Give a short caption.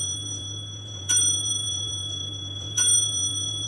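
Antique wall clock striking twelve on a bell.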